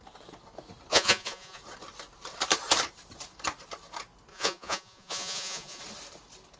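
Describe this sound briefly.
Hands opening a shrink-wrapped box of football cards: a run of irregular clicks and taps on cardboard, with crinkling rustles of the wrapping.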